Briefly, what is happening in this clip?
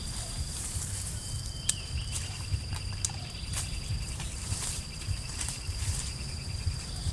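Insects calling: a steady high-pitched tone that breaks off now and then, with a faster pulsing trill over it. A few sharp clicks and rustles come from weeds being pulled up by hand.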